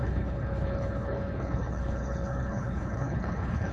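Diesel engines of a Komatsu PW140 wheeled excavator working and a Tatra 815 dump truck running, a steady low rumble with a faint whine that fades out near the end.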